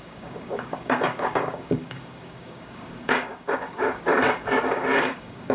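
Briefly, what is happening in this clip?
Handling noise of a small plastic toy figure and its USB cable: several sharp plastic clicks and knocks, with rustling and scraping in between.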